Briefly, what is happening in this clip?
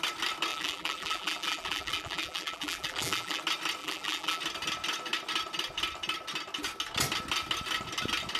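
1916 Fairbanks Morse 1.5 hp headless hit-and-miss stationary engine running free with no load.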